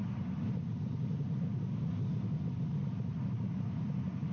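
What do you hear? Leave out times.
Steady low rumble with a faint, even hum above it, unchanging throughout; no distinct calls or impacts.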